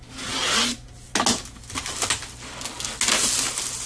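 Clear plastic shrink wrap being torn and pulled off a sealed trading card box: a rasping tear, then scattered crinkles and crackles of the loose plastic.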